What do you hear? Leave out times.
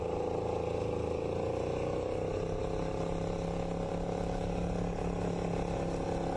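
Rear-mounted Chevrolet 305 V8 of a late-1980s American Sidewinder boat running steadily under way.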